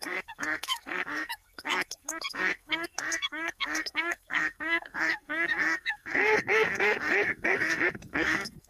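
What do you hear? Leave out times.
A flock of mallards and Eurasian coots calling.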